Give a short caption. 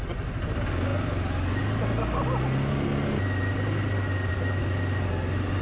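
CFMOTO side-by-side engine running steadily while driving a dirt trail.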